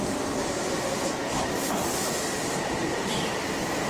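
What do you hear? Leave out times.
Odakyu electric commuter train running along the platform: a motor whine gliding in pitch over steady rolling noise, with wheels clicking over rail joints and points.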